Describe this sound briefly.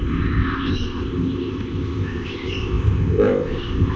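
Outdoor backyard ambience.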